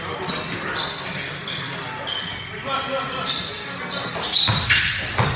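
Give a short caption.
Basketball game on an indoor gym court: the ball bouncing on the floor in repeated sharp knocks, mixed with players' and onlookers' voices calling out, echoing in the large hall.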